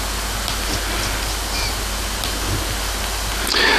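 Two faint computer mouse clicks, one under a second in and one just past halfway, over a steady low background hum.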